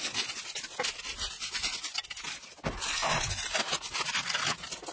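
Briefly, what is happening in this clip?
Garden rake scratching and dragging through dry leaf litter and twigs in irregular strokes.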